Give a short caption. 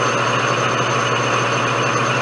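Metal lathe running under a light turning cut with a positive-rake carbide insert: a steady low motor hum with the even hiss of the cut over it, unchanging throughout.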